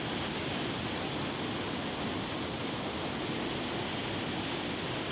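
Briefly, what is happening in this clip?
Waterfall on a small mountain stream: a steady, loud rush of falling water, pouring with sheer force.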